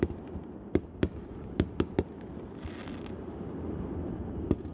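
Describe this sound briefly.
Fireworks display: aerial shells bursting in quick, irregular succession, with many sharp bangs, some in close clusters, and short stretches of crackling between them.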